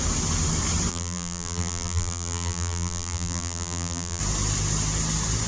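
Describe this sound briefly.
Steady running of a small radio-controlled boat's motor, a low hum with a constant high whine, over the wash of water.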